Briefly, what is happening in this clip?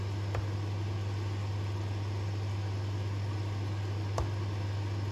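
Steady low hum of a running kitchen appliance with a faint hiss, broken by about seven sharp clicks of a wooden spatula against the pan as pineapple is stirred into the simmering stew.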